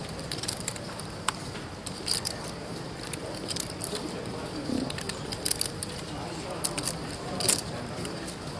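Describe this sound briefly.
Poker room background: a low murmur of distant voices with scattered light clicks of poker chips being handled at the tables.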